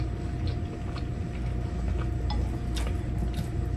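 A person chewing a mouthful of food, with faint, irregular small clicks over a steady low hum.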